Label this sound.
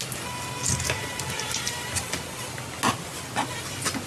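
honey frame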